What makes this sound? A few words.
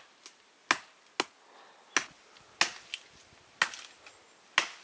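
wood chopping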